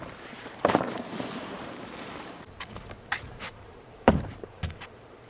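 Several irregular sharp knocks and clacks from camping gear being handled during camp setup, the loudest about half a second in, followed by a brief rustle and a few lighter clicks.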